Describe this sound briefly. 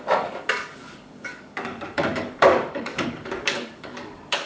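Glass jars, bottles and plastic containers clinking and knocking as they are lifted out of a refrigerator's door shelves and set down on a table, with the fridge's plastic shelves and drawer rattling. The knocks come irregularly, in small clusters, with quieter handling noise between.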